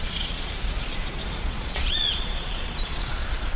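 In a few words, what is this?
birds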